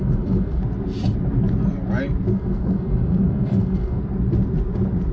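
Road noise inside a moving car's cabin: a steady low rumble of tyres and engine.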